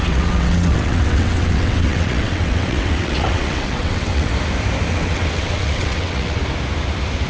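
City street traffic: a steady low rumble of passing vehicles, louder in the first two seconds, over general road noise.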